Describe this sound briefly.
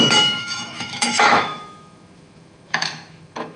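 Perforated stainless-steel strainer of a Grundfos Unilift KP submersible pump being pried off with a screwdriver: a few light clicks.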